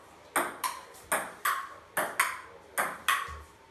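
Table tennis rally: a ping-pong ball clicking off paddles and bouncing on a wooden dining table, about eight sharp hits, each with a short ring.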